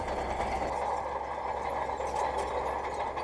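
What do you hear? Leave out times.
Heavy dump truck's diesel engine running steadily with a continuous rumble while its raised tipper bed empties soil onto the ground.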